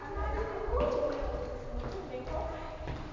Light Travellers, Wilson Tunnel, Houston, Texas - James Turrell, The Light Inside, Wilson Tunnel, MFAH
Binaural: People walking through the underground tunnel that houses James Turrell's 'The Light Inside', and links the MFAH's two buildings.
Laughing, talking, footsteps, neon buzz, AC
CA14 omnis > Tascam DR100 MK2